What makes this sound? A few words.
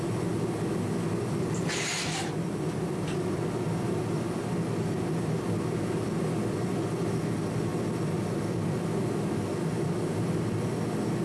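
air hammer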